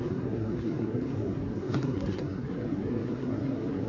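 Steady low rumble of a car on the road, heard from inside the cabin, with a few faint ticks.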